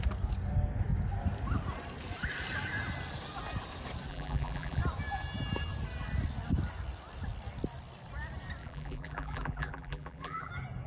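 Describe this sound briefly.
Rear wheel of a cruiser BMX spun by hand, ticking quietly as it coasts, with the freshly adjusted brake pads close to the rim and at most lightly rubbing; a low background hum runs under it.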